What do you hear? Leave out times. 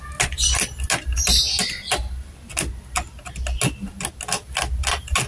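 A small blade scraping the coating off the copper traces on a Polytron LED TV's panel circuit board, a run of small irregular clicks and ticks over a low hum. It is the scraping stage before a trace is cut.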